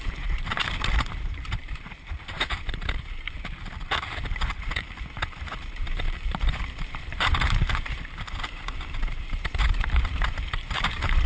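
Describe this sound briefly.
Mountain bike being ridden fast down a rough dirt singletrack: a steady rumble of tyres on the ground with frequent irregular knocks and clatters as the wheels hit rocks and roots and the bike rattles.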